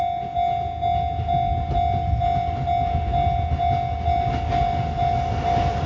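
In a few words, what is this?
train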